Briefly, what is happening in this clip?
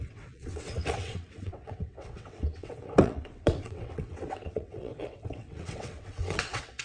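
A dachshund puppy playing with a rubber ball and a person's hand on a fabric floor cushion: irregular thumps and rustling, in bursts with short quiet gaps.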